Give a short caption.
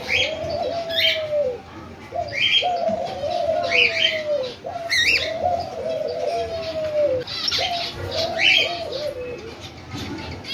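Repeated bird calls.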